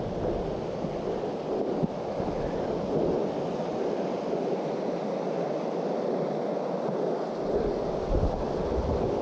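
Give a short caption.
Steady rush of a mountain creek.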